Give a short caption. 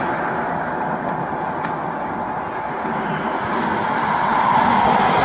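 Traffic noise from cars passing on the street.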